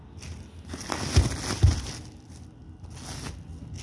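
Plastic bubble wrap crinkling and rustling as a boxed phone is pulled out of it, in a few separate bursts. Two dull knocks stand out about one and a half seconds in, the loudest sounds here.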